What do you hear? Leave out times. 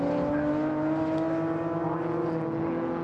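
BMW E36 race car engine pulling hard.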